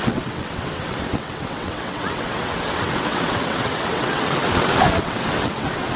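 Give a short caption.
Steady rush of white water from the stream below Shiraito Falls, tumbling over rocks and running muddy after rain.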